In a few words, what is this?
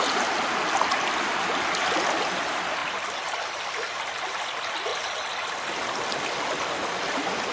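river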